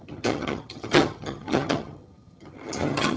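Plastic ice bucket and wire freezer basket set into a refrigerator freezer drawer's basket frame, clattering in a string of short knocks. Near the end the basket frame slides back on its rails with a longer sliding rumble.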